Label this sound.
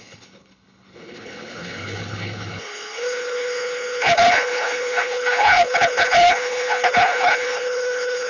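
wood lathe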